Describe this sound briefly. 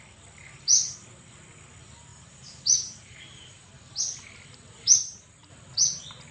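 A bird calling.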